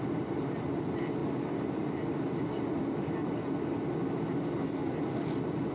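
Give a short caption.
Steady, even cabin noise inside a Boeing 737-800 in flight, heard from a window seat over the wing: the drone of its CFM56-7B turbofan engines mixed with airflow rumble, deep and unchanging.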